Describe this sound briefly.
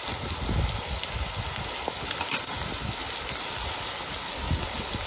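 Food sizzling and frying in a pan.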